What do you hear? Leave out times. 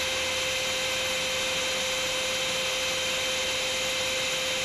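Onboard sound of a 500-size RC helicopter in flight: a steady high whine from its motor and gears over rotor noise.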